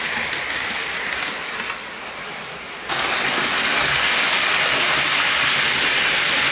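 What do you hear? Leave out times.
Hornby OO gauge model trains running on the layout's track: a steady hissing rattle of small metal wheels on rail.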